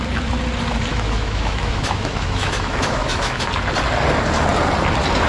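A machine's engine running steadily, with scattered sharp clicks and cracks in the middle and a rise in overall noise about four seconds in.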